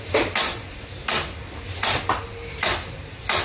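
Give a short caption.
Hand-tool work on a motorcycle.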